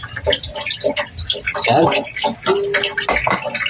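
Milkfish pieces being put into a metal pot of water: small irregular splashes and knocks of fish against the pot and water.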